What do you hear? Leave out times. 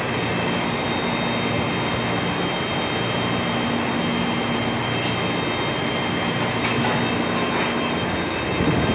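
Steady mechanical drone of a ship's machinery on deck.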